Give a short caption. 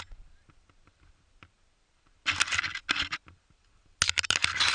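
Mountain bike riding down a narrow dirt singletrack, heard from a camera on the rider or bike: a steady low rumble with about a dozen short bursts of scraping and rattling.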